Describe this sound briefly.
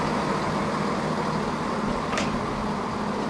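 Class 168 diesel multiple unit 168321 drawing slowly past, its underfloor diesel engines running steadily under wheel and rail noise.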